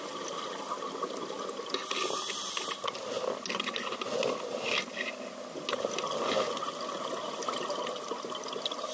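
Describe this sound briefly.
Scuba diver breathing through a regulator underwater.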